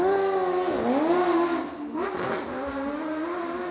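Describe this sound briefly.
Harley-Davidson V-twin motorcycle engine revving hard.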